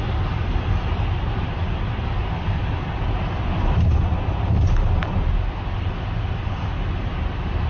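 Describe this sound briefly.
Steady low road and engine rumble heard inside a moving car's cabin.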